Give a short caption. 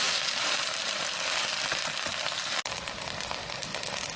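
Garlic-chive and shrimp pancake batter frying in oil in a frying pan: a steady sizzle full of small crackles.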